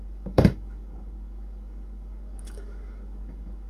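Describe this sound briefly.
Small parts and hand tools being handled on a cutting mat.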